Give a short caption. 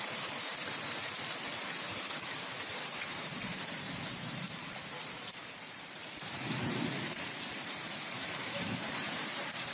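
Heavy rain pouring down in a summer thunderstorm, a steady loud hiss of drops on the street and balcony.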